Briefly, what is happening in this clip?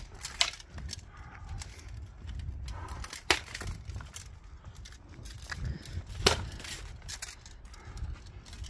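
Steel longswords clashing in sparring: sharp metallic clacks at irregular intervals.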